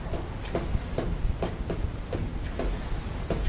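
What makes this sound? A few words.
ticking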